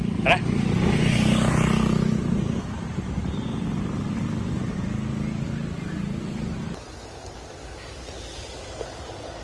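A motor vehicle's engine running close by, a steady low rumble that is loudest a second or two in and drops away sharply about six and a half seconds in.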